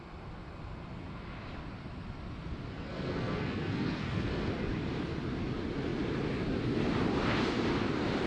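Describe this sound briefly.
Jet airliner on landing approach passing close by.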